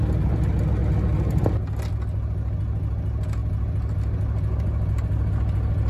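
Yamaha boat engine idling with a steady low rumble. There is a small click about one and a half seconds in, after which it runs a little quieter.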